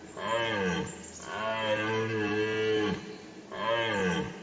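Red deer stag roaring in the rut: three deep bellows, the middle one the longest, each dropping in pitch as it starts.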